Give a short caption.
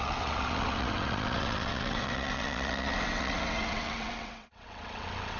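Triumph Tiger 800's inline-three engine heard from the rider's seat while riding, its pitch climbing and falling several times as it revs up and changes gear.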